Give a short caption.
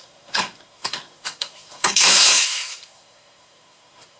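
Laptop disassembly: small plastic and metal clicks and taps as parts and a screwdriver are handled.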